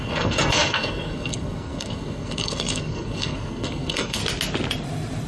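Handling of a hardcover paper planner and pen on a table: a sharp knock about half a second in as it is set down and opened, scattered soft ticks, and a quick run of small clicks near the end.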